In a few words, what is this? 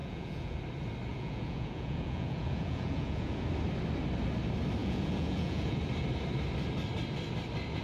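freight train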